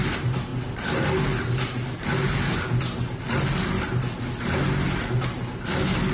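Automatic roll-to-sheet shear cutting machine feeding bubble wrap through its slitting blades and cutting it into sheets: a repeating cycle of motor whir and shear cut, about one cycle every second and a bit. It quietens near the end.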